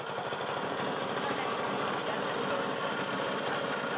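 Small boat's engine running steadily under way, a rapid, even chugging.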